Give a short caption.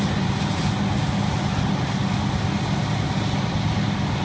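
A fire engine's diesel engine running steadily: a constant low rumble with a hiss above it.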